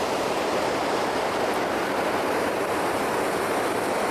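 Steady rush of a fast river running over rocks and rapids.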